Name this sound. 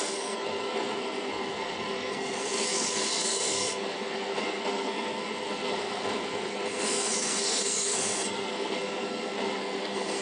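grinding wheel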